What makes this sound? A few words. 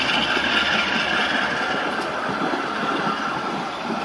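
train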